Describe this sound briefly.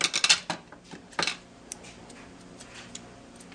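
Hard plastic clicks, knocks and metallic clinks of AA batteries being fitted into a Hubsan quadcopter's handheld transmitter and its battery cover handled: a long series of separate sharp knocks and rattles.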